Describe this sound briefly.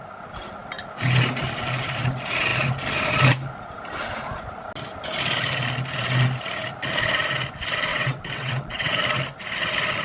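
Wood being worked with quick, repeated rasping strokes, with a faint steady tone underneath and a couple of brief lulls.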